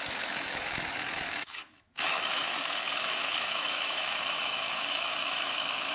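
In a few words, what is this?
power drill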